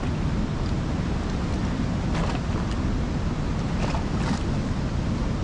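Steady rushing of a waterfall, with wind rumbling on the microphone.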